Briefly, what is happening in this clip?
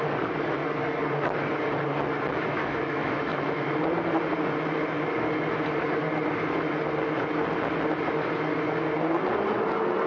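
Engines of an XCat offshore racing catamaran running at speed: a loud, steady drone over a rushing noise.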